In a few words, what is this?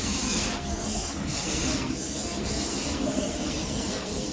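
marker pen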